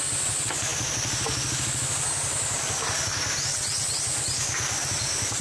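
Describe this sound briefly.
A small engine running steadily, a low pulsing drone such as a nearby motorbike idling.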